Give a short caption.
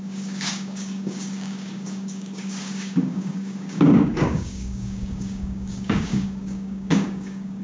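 Hollow knocks and clatters of PVC pipe being handled, bumped and set down, at irregular times.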